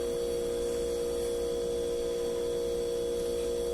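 Steady electrical hum: a few close-set steady tones that do not change, with no other sound over them.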